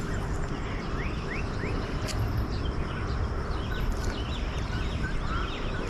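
Outdoor ambience of birds chirping in runs of quick, short gliding calls, over a steady low rumble of wind on the microphone.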